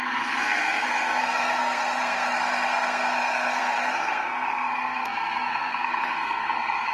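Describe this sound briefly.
1/14-scale Tamiya Mercedes-Benz Actros RC logging truck running as it pulls its loaded timber trailer slowly forward: a steady, continuous truck-engine sound.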